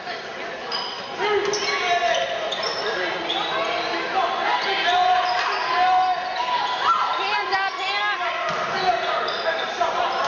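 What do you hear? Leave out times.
A basketball bouncing on a hardwood gym floor among many overlapping voices and shouts from players and spectators, echoing in a large gymnasium.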